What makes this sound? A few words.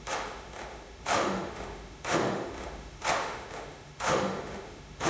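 accordion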